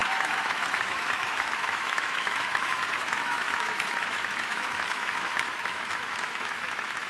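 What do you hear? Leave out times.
Audience applauding.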